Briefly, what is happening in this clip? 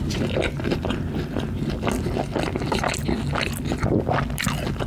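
Close-miked crunching and chewing of crispy fried food.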